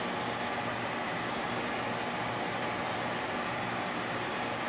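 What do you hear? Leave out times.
Industrial compressor running steadily, a continuous hum that does not change in level.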